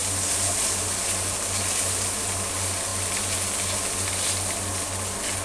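Diced chicken, ham, carrot, garlic and ginger sizzling in hot oil in a steel wok, with a metal spatula scraping and tossing the food against the wok. A steady low hum runs underneath.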